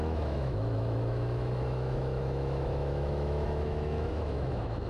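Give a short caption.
BMW GS Adventure motorcycle engine running at a steady cruise, with wind and tyre noise from the gravel road.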